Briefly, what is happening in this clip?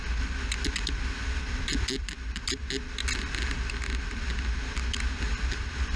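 Wind buffeting the microphone of a camera mounted outside a moving car: a heavy low rumble with frequent crackles and rattles, over the car's own driving noise.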